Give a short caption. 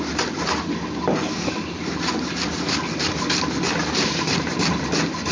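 Chef's knife slicing an onion on a plastic cutting board.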